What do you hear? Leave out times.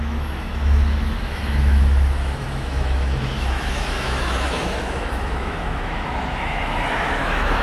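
Road traffic on the street beside the promenade: several cars pass one after another, each a rush of tyre and engine noise that swells and fades, over a steady low rumble.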